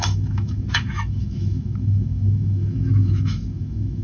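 Vintage Ronson PAL cigarette case/lighter being closed: two sharp metal clicks a little under a second apart, the first the louder, then a brief scratchy rustle of the metal case being handled near the end, over a low steady hum.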